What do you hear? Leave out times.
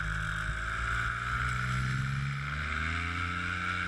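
Werenc Raket 120 two-stroke paramotor engine being throttled up for the take-off run.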